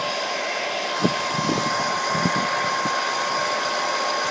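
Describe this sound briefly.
A hand-held hair dryer runs steadily: an even rush of air under a constant whine.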